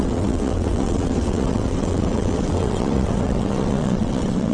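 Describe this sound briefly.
Briggs & Stratton LO206 single-cylinder four-stroke kart engine heard on board at racing speed, its revs rising and falling repeatedly as the kart runs through corners and straights.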